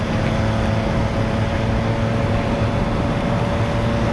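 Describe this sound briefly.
Motorcycle engine running at a steady cruising speed on a wet highway, its even drone half buried under loud wind rush and the hiss of road spray.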